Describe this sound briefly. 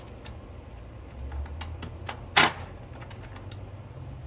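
DeWalt cordless drill driving screws into wood.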